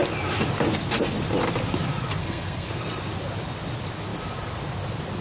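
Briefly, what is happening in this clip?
Insects trilling in one steady, unbroken high-pitched tone.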